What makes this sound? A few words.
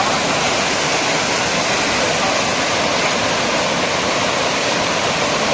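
waterfall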